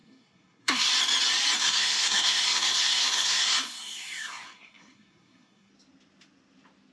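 A two-cylinder marine diesel engine is cranked on its starter motor for about three seconds during a compression test, then the starter whine falls away as it spins down. The test shows the engine far below its rated compression, which the owner puts down to bad piston rings.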